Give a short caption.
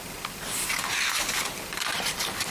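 Paper pages of a printed notebook being handled and turned by hand, a few soft rustles with short pauses between them.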